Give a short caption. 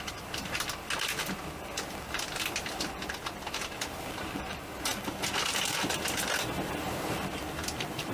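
Steady running noise of a passenger train heard from inside the carriage.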